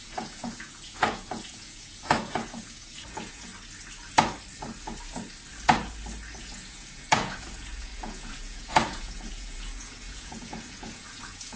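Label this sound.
hands kneading meat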